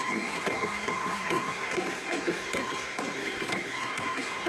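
Socket ratchet with a Phillips bit clicking in irregular runs as it backs out the screws of a truck-bed tie-down. A faint steady high tone runs underneath.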